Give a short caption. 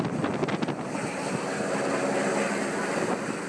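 Helicopter running overhead with a cow slung beneath it on a long line, its rotor and engine noise mixed with wind buffeting the microphone.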